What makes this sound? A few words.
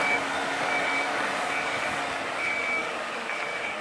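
concrete mixer truck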